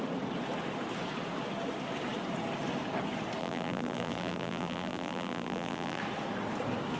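Steady, even rushing noise of a factory hall, with no distinct knocks or tones.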